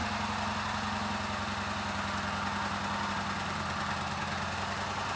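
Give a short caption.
Yamaha Bolt C-Spec's air-cooled V-twin engine idling.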